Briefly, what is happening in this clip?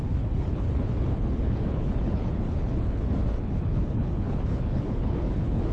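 Steady low rumble of road and wind noise from a car being driven, with wind buffeting the microphone.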